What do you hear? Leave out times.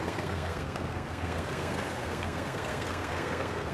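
River water washing along the shore, with wind, as a steady rushing hiss over a low rumble.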